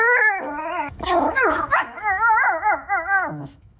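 Miniature pinscher's odd bark at a bird outside the window: a run of high, wavering yelps whose pitch wobbles up and down, more yodel than woof. The calls stop shortly before the end.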